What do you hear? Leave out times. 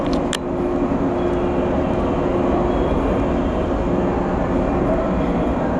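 Steady hum and hiss of a stationary 115 series electric train, its onboard equipment running while it waits with doors open, carrying a couple of steady low tones.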